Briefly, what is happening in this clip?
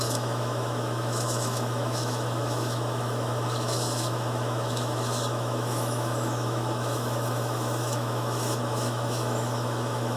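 Steady low hum under faint scraping of a straight razor across lathered stubble.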